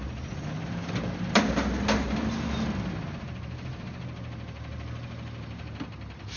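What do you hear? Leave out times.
Front-loading garbage truck with a McNeilus body, its diesel engine revving up and holding in several stretches to drive the hydraulic arms as a commercial dumpster is lifted over the cab and emptied.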